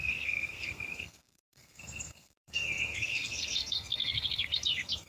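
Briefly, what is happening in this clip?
Wild songbirds singing faintly: phrases of quick rattling trills and whistled notes, broken by short silent gaps.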